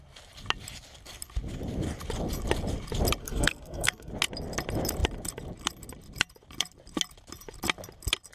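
A dog running with a camera harness on its back: the irregular thump and jostle of its gait, with many sharp clicks and rattles from the mount. It is loudest during the run in the middle and eases to sparser clicks near the end, once the dog reaches concrete.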